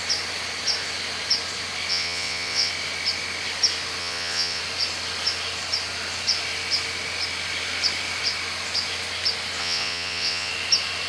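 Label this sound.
cricket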